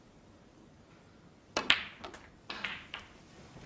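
Snooker cue striking the cue ball with a sharp click, a fainter click as the cue ball hits the black about half a second later, then a short rattle of knocks as the black drops into the pocket. Before the shot there is only a quiet arena hush.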